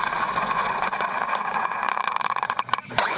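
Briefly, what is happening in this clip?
Team Associated RC8.2e brushless electric 1/8-scale buggy racing, heard from a camera mounted on the car. The motor's whine rises and falls with the throttle over drivetrain and tyre-on-dirt noise.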